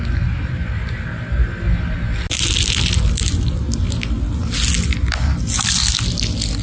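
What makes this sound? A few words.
rustling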